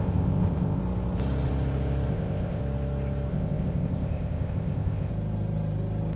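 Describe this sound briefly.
Tuk-tuk engine running steadily, heard from the passenger seat of the open cab, its pitch stepping up and down a few times.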